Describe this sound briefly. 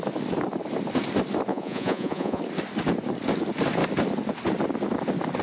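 Wind buffeting a phone's microphone in uneven gusts.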